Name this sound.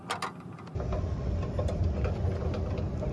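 wire strippers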